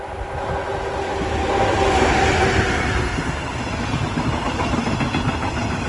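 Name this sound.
freight train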